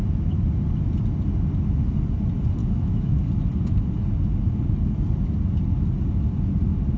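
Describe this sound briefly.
Boeing 787 Dreamliner's cabin noise during the climb after takeoff: a steady low rumble of engines and airflow heard inside the passenger cabin.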